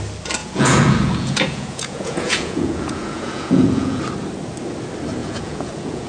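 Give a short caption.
Hinged landing door of a 1980s KONE hydraulic elevator being handled.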